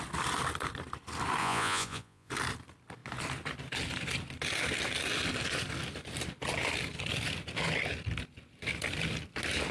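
Dry fallen leaves crackling and crunching as hands rummage through the leaf litter and soil, in irregular bursts with short pauses. A low hum comes in near the end.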